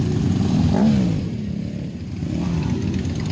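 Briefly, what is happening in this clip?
Several motorcycle engines running and revving, their pitches rising and falling over one another.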